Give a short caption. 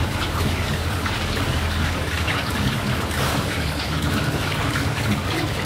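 A pen of young pigs chewing and munching chopped green vegetables off a wet floor: a dense, steady crackle of many small wet smacks and crunches, with a faint low hum underneath.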